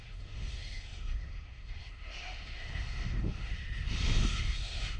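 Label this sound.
bird flock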